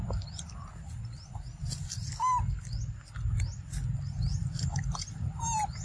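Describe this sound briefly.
Forest ambience.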